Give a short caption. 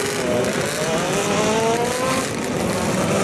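Straight-piped old Japanese motorcycles revving their engines up and down over and over as they ride off one after another.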